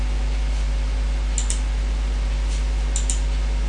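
Computer mouse clicking: two pairs of quick clicks, the second about a second and a half after the first, over a low steady hum.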